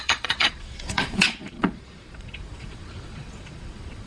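Quick run of sharp clicks and knocks from a cat's water bowl and a plastic water bottle being handled to refill the bowl. The clicks stop about two seconds in.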